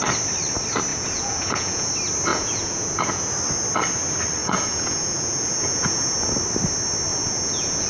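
A hand hoe chopping into the dry, grassy soil around a seedling, about seven strikes at an even pace, stopping about four and a half seconds in. Near the end comes a short animal call about a second long.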